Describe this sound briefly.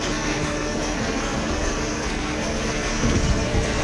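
Hydraulic waste-paper baling line with its belt conveyor running: a steady machine hum over an even hiss, with a couple of held tones that fade in and out.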